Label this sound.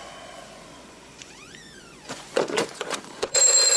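telephone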